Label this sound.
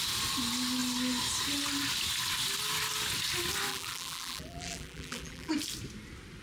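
shower spray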